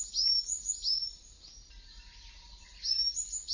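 A recording of a bird calling: a run of short, high-pitched notes, each dropping quickly in pitch, about three a second. The calls pause for about a second midway and then resume.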